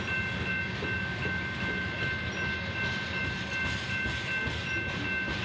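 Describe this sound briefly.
BNSF freight train's cars rolling steadily past at a grade crossing, a continuous rumble with wheels clattering over the rails. A steady high ringing tone sounds above it throughout.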